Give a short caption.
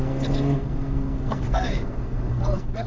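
Tuned 1.9 TDI diesel engine of a Mk4 VW Golf, heard from inside the cabin, accelerating hard from a standing start.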